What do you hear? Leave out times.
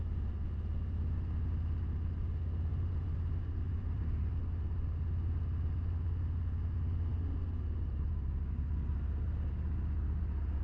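Motorcycle riding at a steady speed, its engine and road noise making a loud, constant low rumble with no change in pace.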